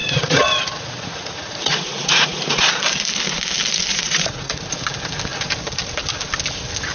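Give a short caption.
Campfire crackling with many sharp pops, and eggs sizzling and frying on a flat rock heated over the fire.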